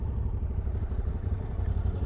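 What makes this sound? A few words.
motorcycle engine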